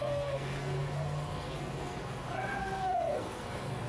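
A domestic cat meows twice: a short falling meow at the start and a longer meow that rises and falls near the end, over a steady low hum.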